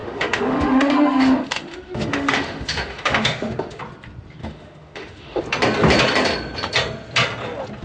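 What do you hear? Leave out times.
Dairy-beef steers mooing again and again, in several long drawn-out calls spread across the stretch, with knocks and rattles in between from steel pipe gates.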